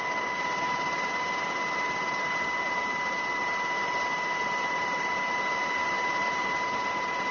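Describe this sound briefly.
UH-60 Black Hawk helicopter in flight, heard from on board: a steady, loud rush of turbine and rotor noise with a constant high whine.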